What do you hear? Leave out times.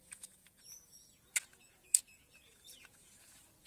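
Hard plastic toy building blocks and plastic toy trucks being handled: irregular light clacks and knocks as pieces are picked up, set down and dropped into a toy dump truck's bed, some clacks sharper than others.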